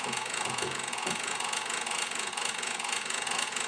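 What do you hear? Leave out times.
A 1921 Zonophone wind-up gramophone's double spring motor being wound by its hand crank.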